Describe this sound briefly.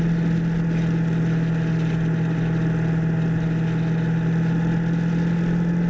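Yamaha R3's parallel-twin engine running at a steady cruise, heard from the handlebars with wind noise.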